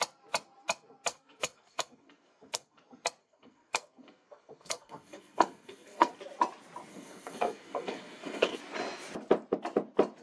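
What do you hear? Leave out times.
Hammer tapping a caulking iron, driving fibre caulking into the plank seams of a wooden boat hull.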